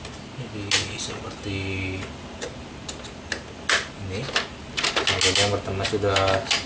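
Sharp plastic clicks and knocks as a ribbon spindle with its cardboard core is pushed and snapped into the ribbon holders of a Zebra GT820 thermal transfer barcode printer, coming in a quick cluster around five and a half seconds in.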